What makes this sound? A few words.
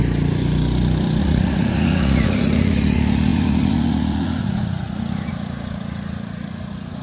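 engine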